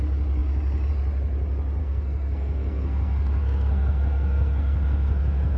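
A 12-valve 5.9 Cummins inline-six turbo diesel idling steadily in a Dodge Ram 3500 while it warms up after a rebuild, with a deep even drone. A faint steady high whine comes in about three seconds in.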